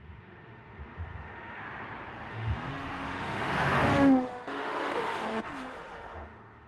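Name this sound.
car engine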